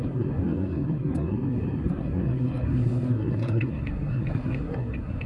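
Steady low rumble of a car's engine and tyres on the road, heard from inside the cabin while driving. Faint light ticks come in over the last couple of seconds.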